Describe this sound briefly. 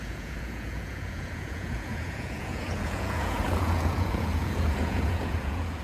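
Road traffic: cars passing on a street, swelling louder and fading away a few times, with wind buffeting the microphone.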